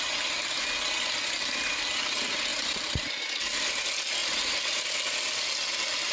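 Electric hand mixer running steadily, its beaters whirring through a thick whipped cream, condensed milk and cocoa mixture in a glass bowl. A single sharp click about three seconds in.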